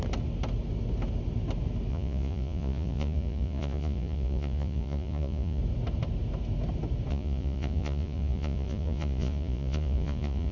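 Hail falling hard: a steady hiss thick with sharp, irregular clicks of hailstones striking hard ground, over a low rumble.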